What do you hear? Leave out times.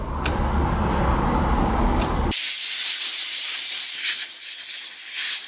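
Compressed air blasting onto the armature and commutator of a small brushed electric motor.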